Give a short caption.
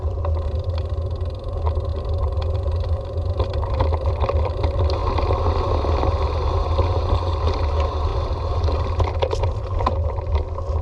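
Bicycle riding noise: a steady low rumble of wind and tyres on the road, with scattered light rattles and clicks from the bike.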